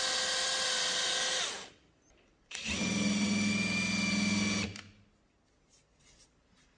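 Power drill boring a pilot hole into a wooden board with a twist bit, the motor spinning up and running steadily for about two and a half seconds. After a short pause it runs again with a countersink bit cutting the top of the hole, this second run louder and lower.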